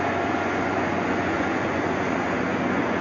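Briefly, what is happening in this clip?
EMD F40PH diesel locomotive's two-stroke engine running steadily while the locomotive stands, a constant low hum with a dense mechanical rumble over it.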